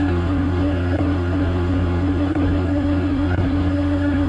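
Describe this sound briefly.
John Deere 755 compact tractor's three-cylinder diesel engine running steadily under load while pulling a road drag over stone.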